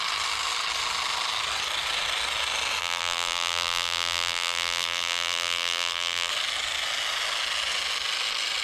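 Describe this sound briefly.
Cordless battery-powered grass trimmer running at full speed as it cuts through weeds.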